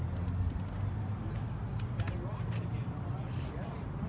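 Steady low hum of an idling car engine under faint background chatter.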